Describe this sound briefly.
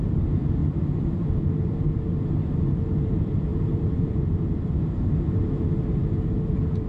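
Steady cabin roar inside a Boeing 767-300 on approach: engine and airflow noise heard from a passenger seat.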